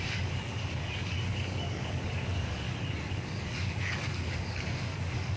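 Steady low rumble of outdoor background noise, with two faint brief swishes, one shortly after the start and one about two-thirds of the way through.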